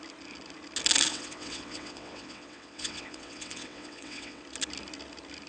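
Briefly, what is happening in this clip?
A bicycle rolling along a road, with a steady tyre hum and irregular sharp rattles and knocks as it goes over bumps.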